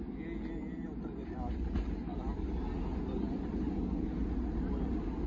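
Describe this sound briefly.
Airliner cabin noise during the landing roll on the runway.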